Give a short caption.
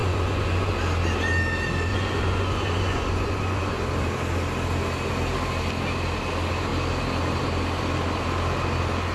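Caged laying hens clucking and calling.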